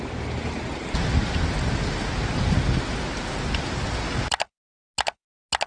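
Steady rain falling on wet ground and puddles, which cuts off abruptly about four and a half seconds in. Two very short sounds follow in the silence.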